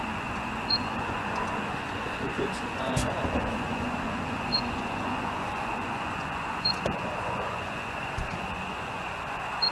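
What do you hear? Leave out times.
Steady night-time background on a bowfishing boat.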